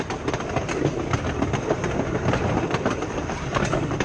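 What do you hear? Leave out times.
Blackpool 'Boat' open-top tram running along jointed track, its wheels rumbling steadily with frequent clicks over the rail joints.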